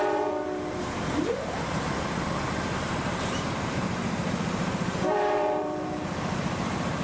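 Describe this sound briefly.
Norfolk Southern Dash 9-40CW locomotive's K5LA air horn sounding four blasts, the last one the longest, over the steady rumble of passing diesel locomotives hauling a coal train.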